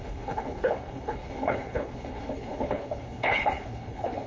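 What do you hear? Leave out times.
Hand tools and metal parts clinking and clanking irregularly.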